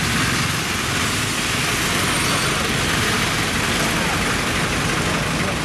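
Loud, steady vehicle engine and road noise close by, an even rush with no distinct rhythm or breaks.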